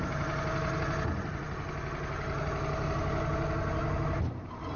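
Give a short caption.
Toro Workman utility vehicle's engine running steadily, with a few short knocks along the way.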